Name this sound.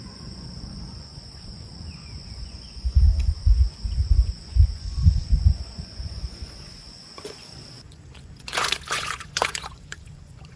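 water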